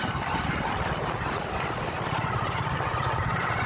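Hero motorcycle's single-cylinder engine running while riding, with road and wind noise, getting steadily louder toward the end.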